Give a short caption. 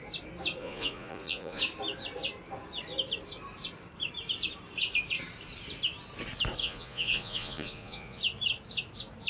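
Young chicks peeping continuously.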